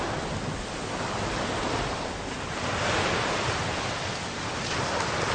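Ocean waves washing onto a sandy beach, a steady rush of surf that swells twice as waves break.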